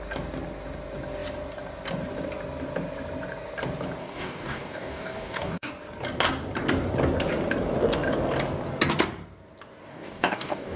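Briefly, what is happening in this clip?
Letterpress proof press and type forme being worked: a steady machine hum under scattered metallic clicks and knocks.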